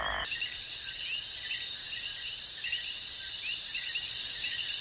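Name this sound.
frogs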